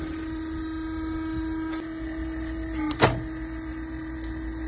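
Steady electric motor hum of tyre-shop machinery. A brief, loud sweeping squeal comes a little over three seconds in.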